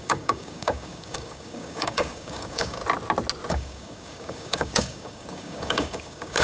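Hard plastic dashboard switch panel and trim clicking and snapping as it is pressed and pried into its clips with a metal pick: a series of sharp clicks and taps, the two loudest snaps in the second half.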